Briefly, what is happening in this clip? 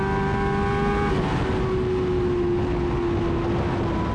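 Dwarf race car's engine heard from inside the cockpit, running hard around the oval.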